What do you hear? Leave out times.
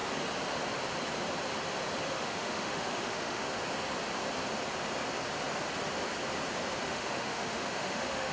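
Steady rushing noise on an Airbus A320 flight deck in flight: air streaming past the cockpit and the ventilation fans, with a faint steady hum under it.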